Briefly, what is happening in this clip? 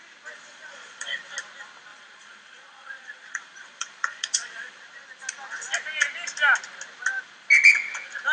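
Shouts and calls from rugby players on the pitch, coming in several separate bursts with quieter gaps between. The words cannot be made out.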